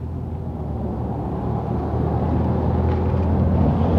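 Low engine rumble of a vehicle growing steadily louder as it approaches.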